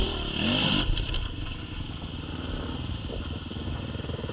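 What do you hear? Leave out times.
Enduro dirt bike engine running under throttle as the bike crosses gravel and rough grass.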